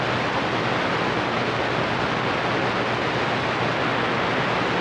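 CB radio receiver hissing with a steady wash of static from the 11-metre band, no voice coming through.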